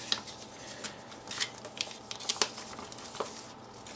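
Soft rustling and a few faint clicks from a folded paper instruction booklet and clear plastic bags of LEGO bricks being handled.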